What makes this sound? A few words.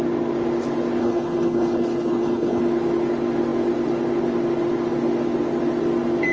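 microwave oven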